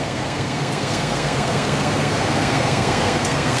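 Vinegar being poured from a cup through a plastic funnel into a condensate pump's reservoir tank: a steady trickling, splashing hiss.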